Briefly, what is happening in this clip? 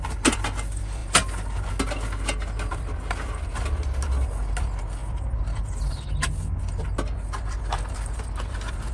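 Handling noise: alarm cables rustling and clicking against plastic trunking and the panel's plastic housing as they are sorted and fed to the terminals, many small irregular taps and clicks over a steady low rumble.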